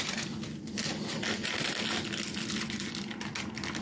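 Waxed paper crinkling and rustling in irregular faint crackles as a freshly baked sponge sheet cake is handled in it.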